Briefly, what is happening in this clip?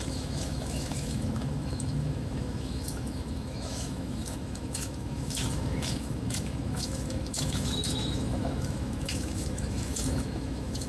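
Wet mouth clicks and smacking of a person chewing rice and curry eaten by hand.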